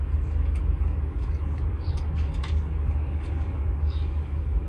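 Two cats eating at a bowl, faint irregular clicks over a steady low rumble, with a few faint short high chirps about every two seconds.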